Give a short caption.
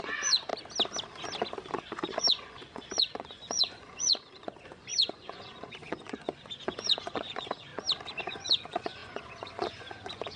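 Chicks and ducklings peeping.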